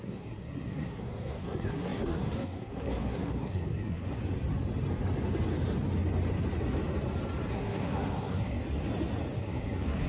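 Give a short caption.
Double-stack intermodal freight train rolling past: a steady rumble of the well cars, with the clack of wheels over rail joints now and then.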